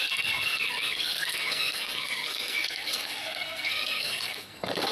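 RGT Jimny RC rock crawler's electric motor and gearbox whining as it climbs rock, the pitch wavering up and down with the throttle. A sudden loud rushing noise comes in near the end.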